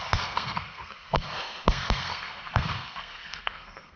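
Shotguns firing: about six sharp reports, some in quick pairs a fraction of a second apart, each trailing off briefly.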